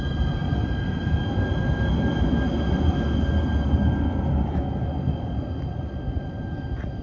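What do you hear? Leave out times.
A Kinkisharyo P3010 light rail train on LA Metro track passing close by.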